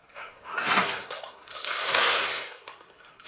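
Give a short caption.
Onions sizzling in hot oil in a stainless steel pot.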